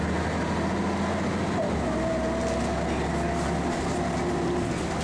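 Interior of a 1996 Scania L113CRB route bus under way: its rear-mounted 11-litre six-cylinder diesel and drivetrain running with a heavy low rumble, heard from inside the cabin. A steady whine comes in about one and a half seconds in, and the low rumble shifts about three and a half seconds in.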